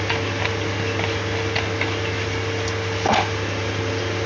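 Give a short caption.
Steady low electrical hum with a faint steady tone above it, and scattered light clicks and ticks.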